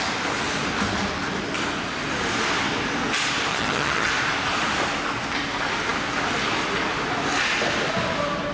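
Ice hockey game sounds in an arena: a steady din of crowd voices and skates scraping on the ice, with a few sharp clacks of sticks and puck.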